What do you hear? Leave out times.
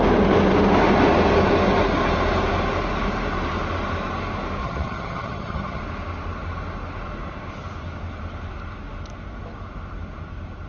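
A freight train hauled by EMD G16 and G26 diesel-electric locomotives passes at speed.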